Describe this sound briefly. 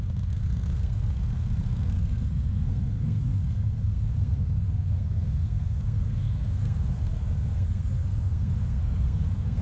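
Steady low rumble of a long column of motorcycles riding past on a multi-lane road, mixed with car traffic.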